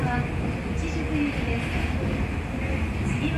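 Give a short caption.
Cabin running noise of a New Shuttle rubber-tyred people-mover car: a steady rumble of tyres on the concrete guideway.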